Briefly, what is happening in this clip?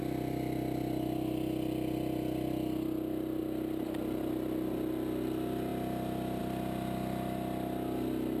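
Small gas engine of a 20-ton Powerhorse horizontal dual-split log splitter running steadily while it splits logs, its note shifting a few times.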